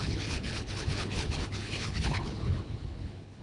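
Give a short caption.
Copper refrigeration tubing being rubbed clean with a strip of abrasive cloth.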